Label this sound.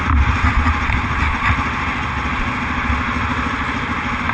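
quad bike engine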